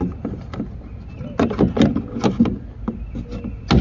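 Plastic trim cover beside a Toyota GR86 tail light being pressed back into its clips by hand: a scatter of small plastic clicks and knocks, with one sharper, louder click near the end as a clip seats.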